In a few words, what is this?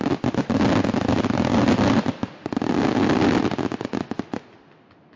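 fireworks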